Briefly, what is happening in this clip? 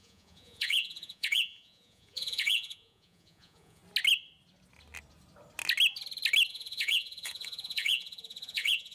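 Ashy tailorbird (prenjak kepala merah) calling.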